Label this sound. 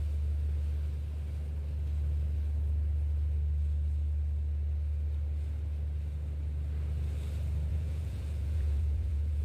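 boat engine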